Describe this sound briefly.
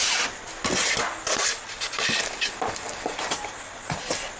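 Cardboard carton flaps and polystyrene packing blocks being handled and pulled about while a sewing machine is unpacked: irregular scraping, rustling and sharp knocks throughout.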